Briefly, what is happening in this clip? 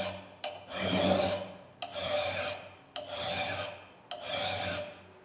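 Hand file rasping across the steel bit of a forged hatchet head held in a vise, sharpening the edge.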